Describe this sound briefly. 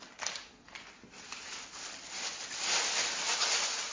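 Crinkling plastic wrapper as an Oreo cookie packet is handled and torn open and the cookies are tipped into a plastic bag.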